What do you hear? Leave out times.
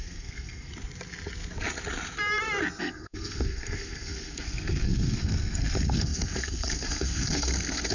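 Mountain bike riding down a dirt trail: tire noise on loose dirt and rattling over bumps.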